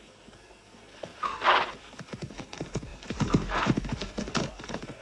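Horses' hooves clopping on dirt as riders set off, the hoofbeats thickening over the second half. A horse gives two short, loud calls, about one and a half seconds in and again near four seconds in.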